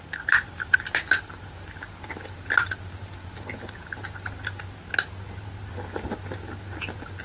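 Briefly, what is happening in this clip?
A tabby cat crunching dry kibble.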